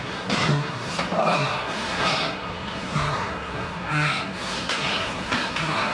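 Men grunting and gasping hard during a hand-to-hand struggle, about one strained breath a second, with a few sharp hits.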